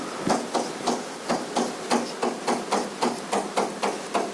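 Chalk writing on a chalkboard: a run of short, faint taps and scratches, several a second and a little uneven, one for each handwriting stroke.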